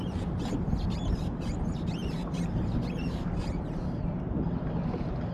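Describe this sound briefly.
Ambient sound on a kayak at sea: water slapping against the hull and wind on the microphone, with a faint steady low hum.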